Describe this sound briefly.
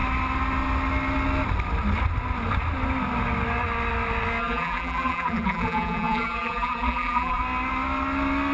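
Aussie Racing Car engine heard from inside the car at racing speed, revs climbing and dropping sharply several times as it shifts gears.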